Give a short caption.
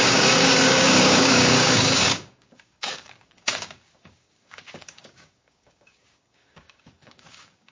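Cordless DeWalt hammer drill in drill mode boring a 1-1/8-inch spade bit into a wooden post, its motor running under heavy load with a wavering pitch.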